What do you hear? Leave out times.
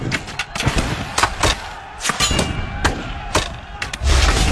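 Cannon fire, and projectiles striking stone: a quick, uneven scatter of sharp cracks and knocks.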